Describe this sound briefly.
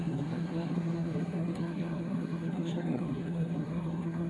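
Electric fan running with a steady hum, a few faint light clicks heard over it.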